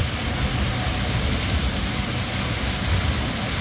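Tall fountain water jets rushing and splashing down into a pool: a steady, loud hiss of falling water with an uneven low rumble underneath.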